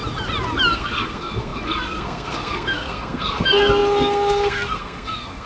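A flock of birds calling: many short, downward-sliding calls overlapping one another. A steady tone sounds for about a second around three and a half seconds in.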